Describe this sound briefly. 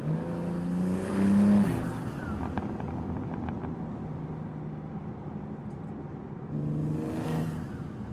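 BMW G80 M3's S58 twin-turbo straight-six breathing through a Fi Exhaust valvetronic catback with its valves open, heard from inside the cabin under light acceleration. The engine note rises several times, and each rise is cut off by a short burst of noise before the pitch drops back.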